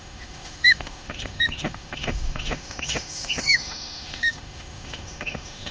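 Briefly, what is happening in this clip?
Ospreys chirping at the nest during a feeding.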